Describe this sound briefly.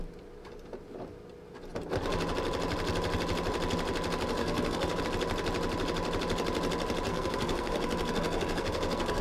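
Electric sewing machine zigzag-stitching through fabric-covered rope, running with a fast, even clatter of needle strokes over a steady motor whine.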